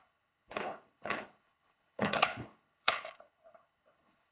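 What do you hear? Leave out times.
Wooden toy fish pieces clacking and knocking against a wooden game board as they are set into its slots.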